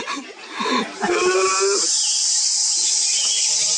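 A macaque gives one short, even-pitched bleating call about one and a half seconds in. Under it, a steady high-pitched insect drone sets in about a second in and carries on.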